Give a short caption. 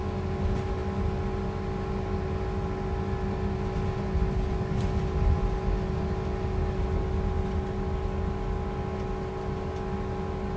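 Scania K230UB bus's rear-mounted five-cylinder diesel engine running, heard from inside the passenger saloon.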